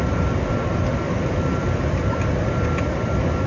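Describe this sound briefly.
Steady cabin noise inside a Boeing 777-200ER airliner in descent: the rush of airflow and the drone of its GE90 engines, heaviest in the low range, with a faint steady whine above it.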